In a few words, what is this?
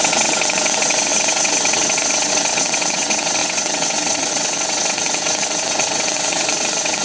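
film projector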